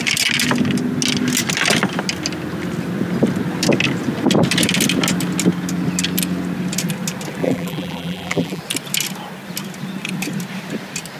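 Small clicks and rattles of fishing tackle being handled: rod, spinning reel, line and a sliding sinker. They come thickest in the first couple of seconds and again around the middle, and thin out toward the end, over a faint steady low hum.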